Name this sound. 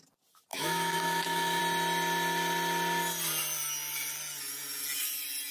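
power tool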